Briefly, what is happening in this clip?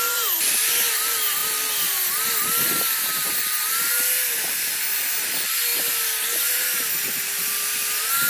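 Electric angle grinder running against rusty metal pump housing, grinding and brushing off rust. Its motor whine keeps sagging under pressure and rising again when it is eased off, over a steady high hiss from the abrasive on the metal.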